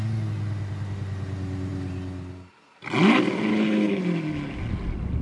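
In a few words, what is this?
car engine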